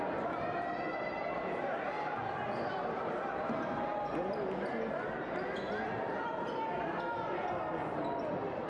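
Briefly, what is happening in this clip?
A basketball dribbled on a hardwood court under the steady din of a crowd talking and shouting in a large gymnasium.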